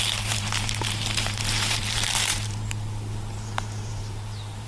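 Dry leaf litter and twigs crackling and rustling as a bolete mushroom is pulled up by hand from the forest floor, for about two and a half seconds, then quieter handling with a single click. A low steady hum runs underneath.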